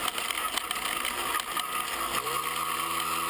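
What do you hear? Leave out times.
Moped engine under way, its note repeatedly dropping and climbing again as the throttle is eased and reopened, with wind rushing over the microphone.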